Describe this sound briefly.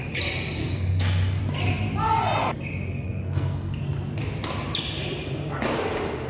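Badminton rally: rackets striking a shuttlecock again and again in quick exchanges, ringing in a large hall. Spectators' voices and a steady low hum run underneath.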